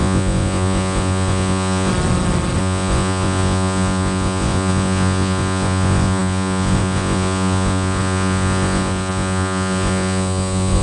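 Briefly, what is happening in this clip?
Quadcopter's electric motors and propellers whining close to the on-board camera. The many-toned whine shifts up and down in pitch as the throttle changes, over a steady high whistle.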